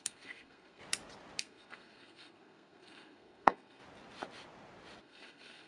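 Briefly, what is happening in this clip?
Cardboard crackling and popping as a 100 W blue diode laser beam burns through it: irregular sharp snaps.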